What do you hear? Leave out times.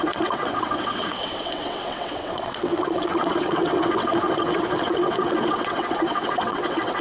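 Scuba diver breathing through a regulator, heard through the camera's underwater housing.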